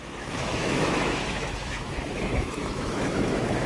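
Small waves breaking and washing up on a sandy shore, with wind buffeting the microphone; the surf swells about a second in, then runs on steadily.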